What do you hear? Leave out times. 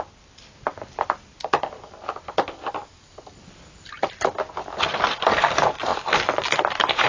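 Irregular bursts of crackling, clicking and light water splashing as small HEXBUG Aquabot robot fish toys are handled and put into a shallow plastic tub of water, with short quiet gaps between.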